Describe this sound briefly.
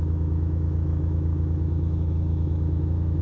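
2006 Ducati Monster 620's air-cooled L-twin engine running steadily at low revs while riding slowly, a low, even drone with no revving.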